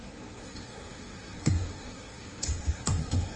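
Computer keyboard keys being typed, faint: one keystroke a little before the halfway point, then a quick scatter of several more keystrokes in the last second and a half.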